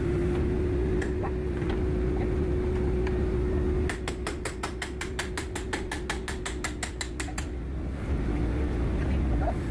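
Ratchet wrench clicking in a quick even run, about seven clicks a second for three and a half seconds, starting about three and a half seconds in, over the steady hum of an idling engine.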